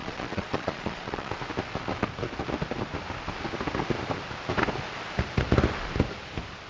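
Aerial fireworks going off: a dense, rapid crackle of many small pops, with a few louder bangs past the middle, dying away near the end.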